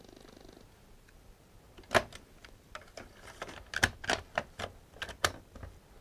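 Hard plastic clicks and clacks as a cassette is handled and the piano-key buttons of an Atari XC12 cassette recorder and the keys of an Atari 65XE are pressed: one sharp clack about two seconds in, then a quick run of clicks. A faint hum stops about a second in.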